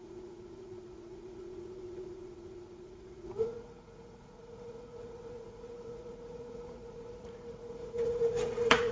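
Electric potter's wheel motor whining with a steady tone that rises in pitch about three and a half seconds in as the wheel speeds up, then holds. A few short clicks near the end.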